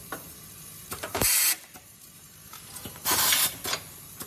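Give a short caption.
HR-USB01 USB cable crimping and soldering machine running.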